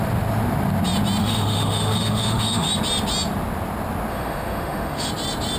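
A small songbird calling a series of evenly repeated high notes, about five a second, for a little over two seconds, then a shorter run of the same notes near the end. A low hum lies under it.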